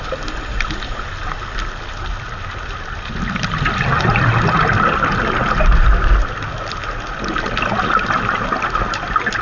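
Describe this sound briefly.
Scuba regulator heard underwater.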